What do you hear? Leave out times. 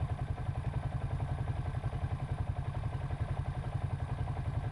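ATV (quad) engine running steadily and loud.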